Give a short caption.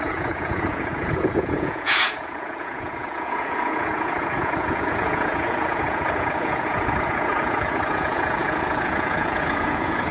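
Diesel engines of Volvo tractor-trailer trucks running as the rigs pull slowly through a junction.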